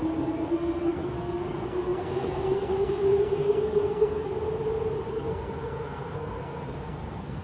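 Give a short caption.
Tokyo Metro Tozai Line subway train accelerating away from the platform, its traction motors giving a whine that rises steadily in pitch over rolling wheel rumble.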